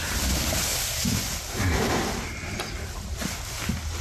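A foaling mare straining in labour: two brief, low grunts about a second and two seconds in.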